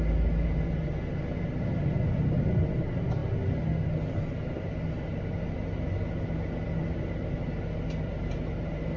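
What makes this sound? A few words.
truck engine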